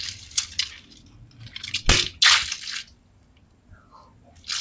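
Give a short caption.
Boot sole crushing mesh squeeze balls filled with water beads: a series of separate short crunches, about seven.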